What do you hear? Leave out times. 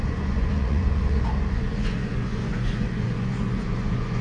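A steady low mechanical hum with a light hiss from a home-built colour-mixing machine with pumps and nozzles, running evenly with no clear starts or stops.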